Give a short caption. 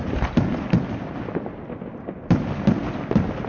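Fireworks display: a rapid, irregular series of loud bangs from exploding aerial shells.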